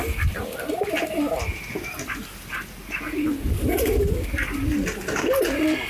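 Transylvanian double-crested tumbler pigeons cooing repeatedly in low, rolling calls, loudest about three and a half to five and a half seconds in. A short burst of wing flapping comes at the very start.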